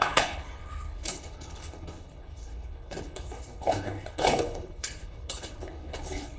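Rice being scooped out of a rice cooker: the scoop clicks and scrapes against the inner pot in a run of short, uneven strokes, with a sharp pair of clicks about a third of a second in.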